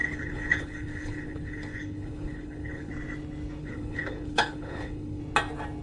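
A few light metallic clinks of a steel measuring cup knocking against a stainless-steel mixer-grinder jar as wheat flour is tipped in, the two sharpest near the end. A steady low hum runs underneath.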